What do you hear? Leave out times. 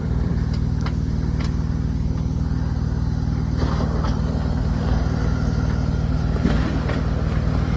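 Off-road Jeep engine running at a steady low speed, an even drone that holds one pitch throughout.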